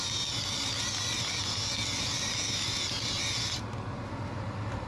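Electric salt grinder running with a steady motor whir as salt is ground out. It cuts off about three-quarters of the way through.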